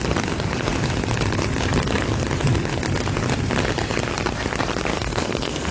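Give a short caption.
Steady rain falling, with dense individual drop hits close by throughout.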